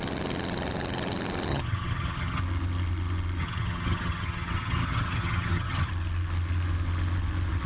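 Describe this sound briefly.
Single-engine propeller plane's piston engine running steadily as the plane rolls along the runway. Its tone changes abruptly several times.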